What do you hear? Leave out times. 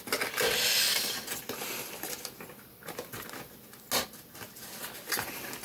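Hands handling and opening a cardboard toy box: soft rustling with a few sharp clicks.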